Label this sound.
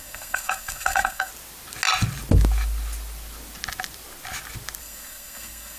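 spatula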